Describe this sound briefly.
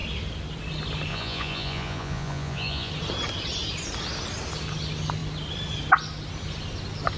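Turkey yelping.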